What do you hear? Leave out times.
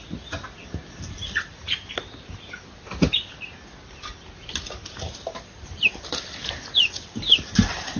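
Young pullets faintly peeping and clucking as they forage, scattered short high chirps that fall in pitch.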